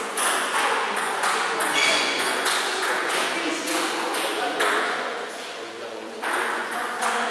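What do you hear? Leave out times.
Table tennis balls clicking irregularly against tables and bats, with people talking in the background.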